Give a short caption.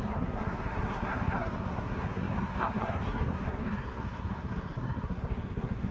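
Motor scooter engine running steadily.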